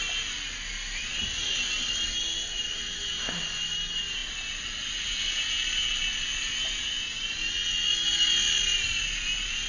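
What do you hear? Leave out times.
Small remote-control toy helicopter flying.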